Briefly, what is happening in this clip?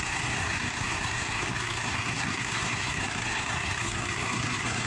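Tractor-driven Eschlböck Biber 84 wood chipper running steadily as it chips timber fed in by its crane, with the CLAAS Xerion 4200 tractor's engine running under load to drive it.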